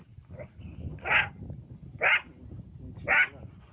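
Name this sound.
animal call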